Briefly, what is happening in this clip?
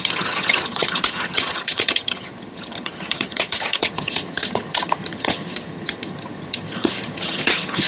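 A wood campfire crackling with sharp pops, with some packaging crinkling.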